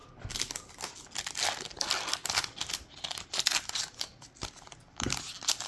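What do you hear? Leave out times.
Foil wrapper of a Topps Chrome baseball card pack being torn and peeled open by hand: a run of crinkling and crackling.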